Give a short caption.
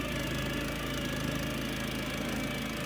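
YIKITO HD230 walk-behind tiller's 7 hp four-stroke petrol engine running steadily while the machine works the soil, its pitch dipping and rising a little now and then.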